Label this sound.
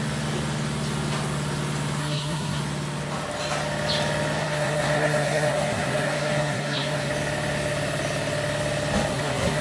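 machine hum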